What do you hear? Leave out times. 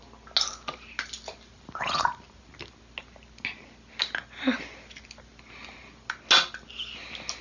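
Water squirted from a Nike Sport plastic squeeze bottle into an open mouth: a few short squirts with wet mouth and swallowing noises, and scattered sharp clicks from the bottle being handled.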